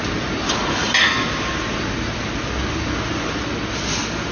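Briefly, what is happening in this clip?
Metal clanks of steel wire against a wire-mesh welding machine.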